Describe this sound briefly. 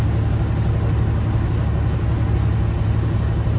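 Steady low drone of engine and road noise inside a vehicle's cab cruising at highway speed.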